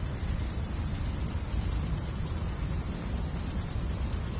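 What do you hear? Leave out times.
Insects, crickets or grasshoppers, chirping outdoors in a steady, very high-pitched rapid trill.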